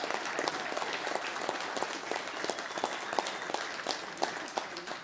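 Audience applauding, a dense patter of handclaps that thins out and grows quieter toward the end.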